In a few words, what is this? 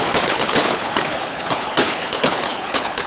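gunfire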